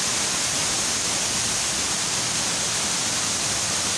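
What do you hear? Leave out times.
Man-made waterfall spilling over artificial rockwork into a pond: a steady rush of falling water.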